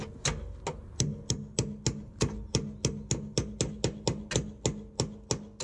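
Small hammer tapping rapidly on the rusted steel spare-wheel carrier bracket under a caravan chassis, about three even strikes a second, to free the seized carrier.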